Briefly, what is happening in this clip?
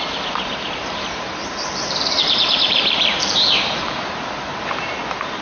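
Songbirds singing outdoors over a steady background hiss.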